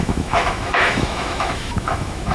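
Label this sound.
plastic container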